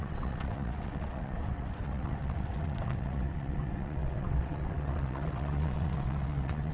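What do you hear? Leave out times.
Car driving slowly on a dirt road: a steady engine hum with tyres crackling and popping over dirt and gravel, and a few sharp clicks of stones.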